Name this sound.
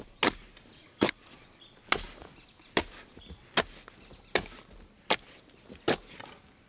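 wood chopping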